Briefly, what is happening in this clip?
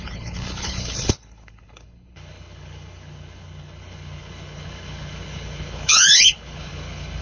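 A car tyre crushing objects such as a bell pepper and plastic or rubber toys: several separate bursts of crunching and cracking that start and stop abruptly, with a car engine running low between some of them.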